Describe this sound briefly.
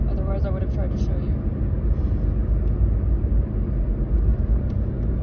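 Car engine and road noise heard from inside the cabin while driving, a steady low rumble.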